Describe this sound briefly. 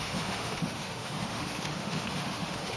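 Engine of the motorboat towing the tube, running at low speed with a steady low hum, with wind noise on the microphone.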